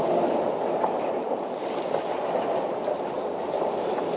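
Steady rushing noise of wind and choppy water around a kayak, even and unbroken, with no distinct events.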